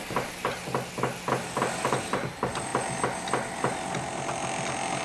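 Rapid, even clicking, about five clicks a second, over a steady hiss. The clicks thin out near the end, and a faint high steady tone comes in about one and a half seconds in.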